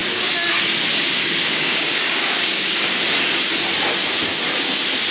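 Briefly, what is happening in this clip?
Pressure washer spraying water: a loud, steady hiss with a steady pump tone underneath.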